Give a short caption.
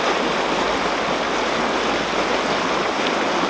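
Fast-flowing stream rushing over rocks, a steady, even hiss of water.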